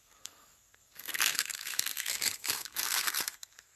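Thin clear plastic bags crinkling as they are handled. The bags hold bicycle hub parts. The crinkling starts about a second in and stops shortly before the end.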